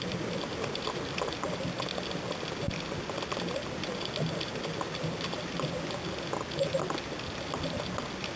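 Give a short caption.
Underwater reef ambience heard through a camera housing.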